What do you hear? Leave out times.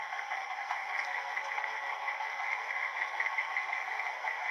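Piko model of a PKP SU45 diesel locomotive running along the track, its sound decoder playing a diesel engine sound through the model's small speaker.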